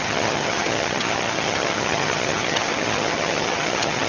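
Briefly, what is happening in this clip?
Steady rain, with scattered small crackles and pops of a wood fire burning in a fireplace.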